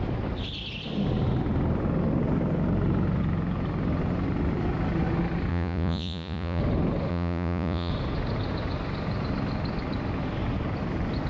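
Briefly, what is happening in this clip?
Go-kart engine running hard, heard from the driver's seat, with high-pitched tyre squeals coming and going several times as the kart is thrown through the corners.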